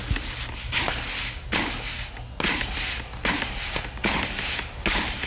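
Quartz aggregate being broadcast by hand onto a wet MMA resin floor coat: faint, uneven swishes of grains scattering onto the surface, roughly one or two a second.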